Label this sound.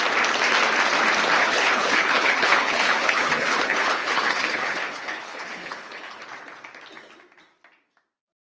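audience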